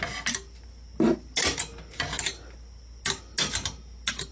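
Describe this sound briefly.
A clothes hanger knocking and clattering against metal.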